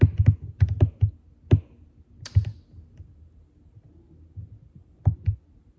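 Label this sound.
computer keyboard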